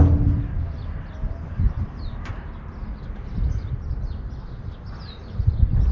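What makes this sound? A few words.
birds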